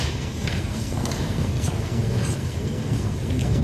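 A blackboard being wiped with a cloth eraser: faint rubbing strokes over a steady low room hum, with a short knock near the end.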